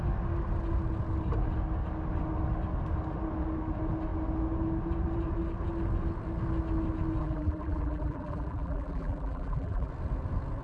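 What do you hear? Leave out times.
Wind buffeting the microphone of a moving action camera, a steady low rumble.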